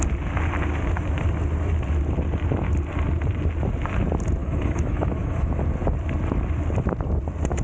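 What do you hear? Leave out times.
Steady wind rush and low rumble on the microphone of a camera riding on a mountain bike, with a few scattered clicks and rattles.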